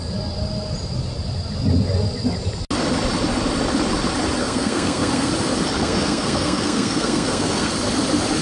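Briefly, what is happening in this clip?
Insects chirping in fast, evenly pulsed high trills over an outdoor hiss, the background changing abruptly several times.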